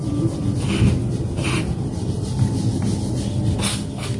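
WD-40 aerosol can spraying through its straw into a laptop hinge in four short hissing bursts, with low handling and rubbing noise underneath. The lubricant is meant to free a stiff, rust-prone hinge so the lid opens easily.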